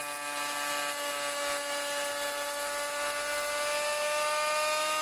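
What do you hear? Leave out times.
Plunge router with a side fence cutting a rebate along the edge of a pine board: a steady high whine whose pitch sags and picks up again a few times as the cutter works through the wood.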